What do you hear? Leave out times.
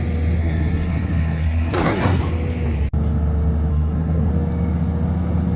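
Wheeled hydraulic excavator's diesel engine running steadily.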